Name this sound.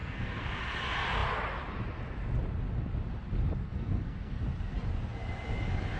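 sea waves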